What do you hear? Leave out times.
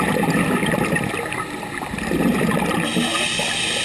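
Scuba diver breathing through a regulator underwater: a hiss on each inhale alternates with a gush of bubbling exhaled air, four slow breaths in all.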